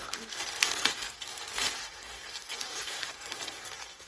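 Plastic mailer bag crinkling and rustling as it is handled and opened, in several short bursts.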